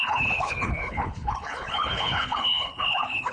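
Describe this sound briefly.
Farmyard animal calls, with several thin whistled tones that fall in pitch.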